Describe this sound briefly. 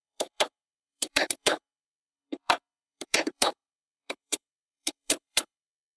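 Small neodymium magnetic balls clicking as strips of them snap onto a magnet-ball structure: short groups of one to three sharp clicks.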